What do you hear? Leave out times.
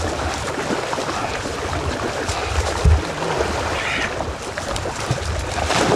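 Pond water splashing and sloshing.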